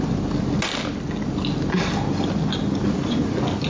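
A person biting into and chewing a burrito close to the microphone. Two sharp mouth clicks come about a second in and again near two seconds, with softer wet ticks of chewing after.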